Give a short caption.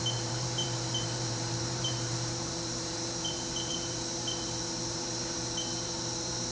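Powered-up Haas VF-1B CNC vertical mill humming steadily, with a few faint high chirps.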